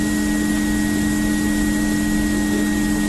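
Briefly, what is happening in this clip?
Steady low electrical hum with a faint high steady whine, typical of a webcam microphone's noise floor.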